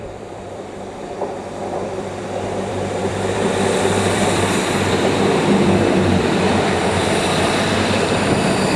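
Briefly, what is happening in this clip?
Class 150 diesel multiple unit passing close by, its underfloor diesel engines giving a steady low drone under the rumble and hiss of its wheels on the rails, growing louder as it comes near, with thin high ringing tones over the wheel noise.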